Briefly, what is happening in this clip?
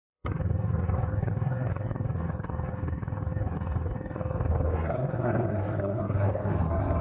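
Bell Boeing MV-22 Osprey tiltrotor in helicopter mode, its twin proprotors giving a heavy, rapid rotor chop over turbine noise.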